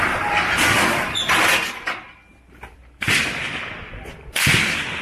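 Steel target carriers in a rifle-range pit being hauled by hand: metal sliding and rattling, then two sudden loud slams, one past the halfway point and one near the end.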